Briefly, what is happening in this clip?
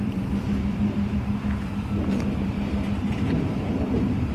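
Norfolk Southern EMD GP38-2 diesel locomotive running with a steady low hum as it moves freight cars. There are a few sharp clanks and wheel clicks from the rolling cars.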